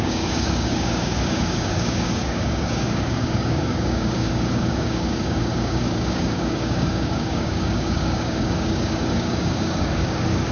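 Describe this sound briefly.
A New Jersey Transit Arrow III electric multiple-unit train standing at the platform, its onboard equipment giving a steady hum with a steady low rumble and a held tone.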